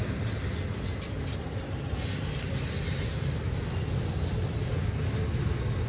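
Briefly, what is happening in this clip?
BNSF freight train running on the steep mountain grade: a steady heavy rumble of wheels on rail and locomotives.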